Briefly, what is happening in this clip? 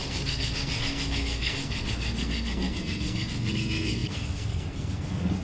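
Hand sanding on metal brake calipers and caliper brackets: a steady run of rapid rasping, scratching strokes. A steady low hum sits underneath.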